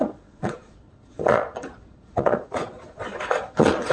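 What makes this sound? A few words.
plastic bag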